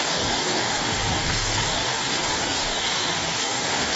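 Chakli (rice-flour spirals) deep-frying in hot oil in a pan: a steady, even sizzle from the bubbling oil, the sign that the chakli are still frying and not yet crisp.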